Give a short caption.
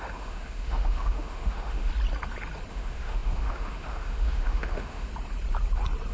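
Kayak paddle strokes.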